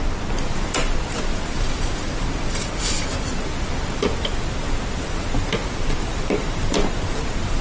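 Small plastic fan-cable connectors being handled and pushed onto motherboard CPU fan header pins, giving several scattered sharp clicks.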